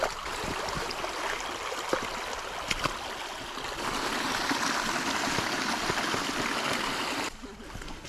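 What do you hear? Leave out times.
Rainwater running down a flooded, muddy hiking trail.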